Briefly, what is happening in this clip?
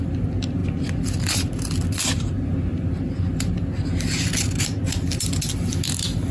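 Snap-off utility knife blade slitting the tape seal of a small cardboard packet.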